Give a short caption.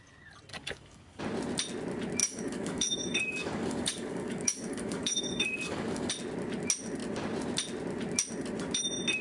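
A cleaver blade stroked a few times across a wet whetstone.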